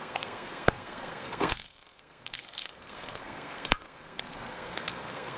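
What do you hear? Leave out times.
Firewood being split with a hatchet.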